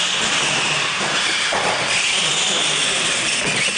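Electric R/C monster trucks launching and racing on a concrete floor: a steady, high whine of motors and gears with tyre noise, starting suddenly at the launch.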